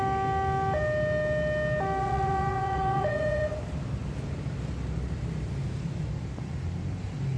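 Indonesian level-crossing alarm sounding its two-tone pattern, a higher and a lower tone alternating about once a second. It cuts off a little under three and a half seconds in as the crossing clears and the barriers lift. A steady low rumble of waiting motorcycles and street traffic runs underneath and carries on.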